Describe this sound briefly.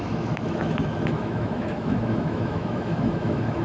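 Candy Smart 8 kg tumble dryer running, laundry tumbling in the turning drum: a steady rumble with a few light clicks now and then.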